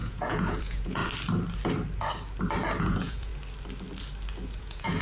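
A metal spoon scraping and clicking against a frying pan as fried rice is stirred, in irregular strokes with the loudest knock about five seconds in, over a light sizzle of frying.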